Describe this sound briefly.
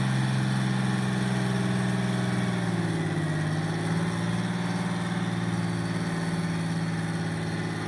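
Detroit Diesel 6V-53T turbocharged two-stroke V6 diesel running at a steady fast idle.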